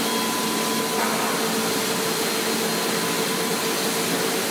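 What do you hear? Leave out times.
Gietart GW 1500 shot blasting line running.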